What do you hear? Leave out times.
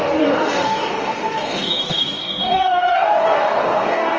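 Volleyball being played in a sports hall: the ball is struck and bounces, and players call out.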